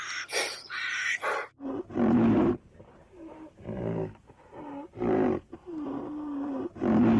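A run of short, harsh, high calls for about two seconds, then a large animal's deep calls, five in a row, each bending in pitch, with the first and last the loudest.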